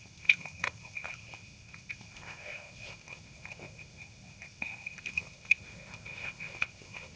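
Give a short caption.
Close-miked eating sounds: chewing a mouthful of chicken biryani.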